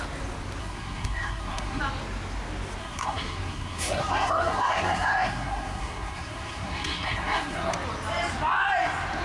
henriettenpark, leipzig lindenau.
jugendliche beim spielen im henriettenpark, dazu fahrradfahrer & passanten.